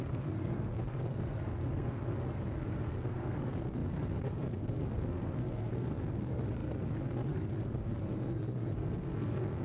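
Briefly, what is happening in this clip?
A steady, loud low rumble with a hiss above it, unchanging and with no distinct events.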